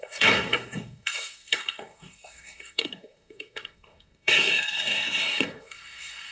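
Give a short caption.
Plastic clicks and knocks from the machine's hinged lid and swing arm being handled.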